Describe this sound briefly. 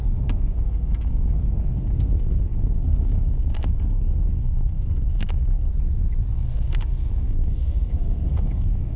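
Steady low rumble inside the cabin of a Tata Nexon driving on a wet road: road and tyre noise from the car's new MRF Perfinza tyres.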